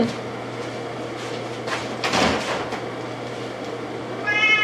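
A short knock right at the start and a brief sliding, rustling clatter about two seconds in, then a cat meows once near the end.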